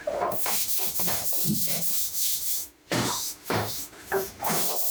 Soundscapes > Indoors
Brief Recording of me working the 3-sink compartment of a dip-shit in the kitchen of a fine dining establishment somewhere in Tulsa, OK.